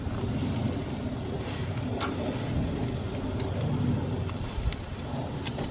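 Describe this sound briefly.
Raw chicken pieces sizzling on a hot perforated grill pan on a gas grill, under a steady low rush. Metal tongs give a few light clicks against the pan.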